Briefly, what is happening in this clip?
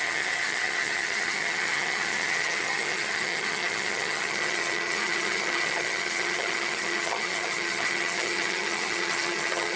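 An electric mixer beating cream cheese, mascarpone and ricotta together in a bowl.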